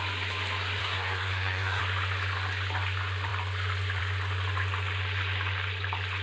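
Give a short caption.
Curry leaves sizzling and crackling in hot deep-frying oil in a kadai, with a steady low hum underneath.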